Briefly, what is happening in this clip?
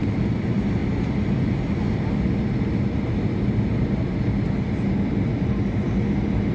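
Steady cabin noise inside a Boeing 737-800 descending on approach: the hum of its CFM56-7B turbofan engines and the rush of air past the fuselage, heard from a window seat over the wing, with a few steady tones running through it.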